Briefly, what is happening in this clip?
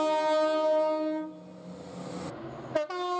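Train horns sounded again and again by several different trains in turn, each a blast of one or two notes, with sudden cuts between clips and the rumble of the approaching trains between blasts.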